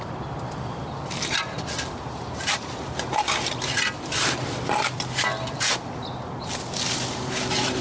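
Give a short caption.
Irregular knocks, clicks and scrapes of hand work with a shovel, wheelbarrow and wooden post while setting the post in concrete mix.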